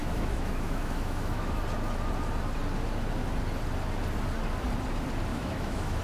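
Steady low rumble of outdoor ambience, with faint distant voices.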